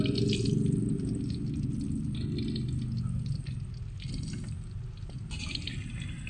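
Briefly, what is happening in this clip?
Tofu frying in hot oil in a wok: a steady sizzle with fine crackles and spits.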